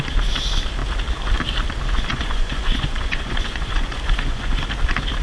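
Runners' footsteps slapping quickly and irregularly on a tarmac road, over a steady low rumble.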